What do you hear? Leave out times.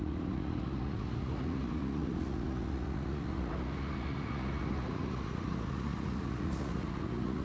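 AKT NKD 125 motorcycle's single-cylinder engine running while riding, over steady wind and road noise.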